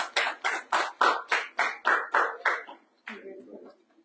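Hands clapping in an even, quick rhythm, about four claps a second, stopping a little before the end. The clapping follows the close of a spoken message.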